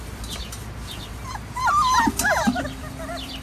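Bullmastiff puppies whimpering: several short, high squeaks that rise and fall, starting about a second in.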